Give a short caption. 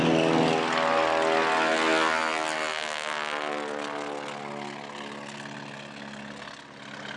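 Max Holste MH-1521 Broussard's Pratt & Whitney R-985 radial engine and propeller passing low overhead.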